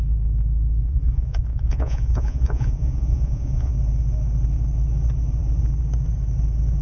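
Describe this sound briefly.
Vehicle engines idling, a steady deep rumble.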